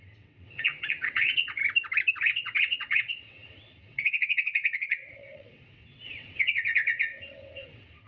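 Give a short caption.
Yellow-vented bulbul (trucukan) singing.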